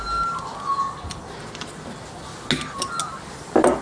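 Side cutters snipping through a coil of steel coat-hanger wire to cut off chainmail rings: a sharp snap a little under three seconds in, a few faint clicks, then another snap near the end.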